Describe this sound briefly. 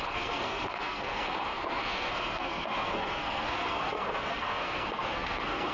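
Passenger coaches of a steam-hauled train rolling slowly past on jointed track, a steady rumble with irregular clicks of the wheels over rail joints and points.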